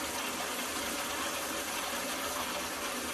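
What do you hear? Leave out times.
Flushometer-valve toilet (Kohler Highcliff Ultra) flushing.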